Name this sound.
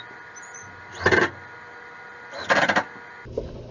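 cordless drill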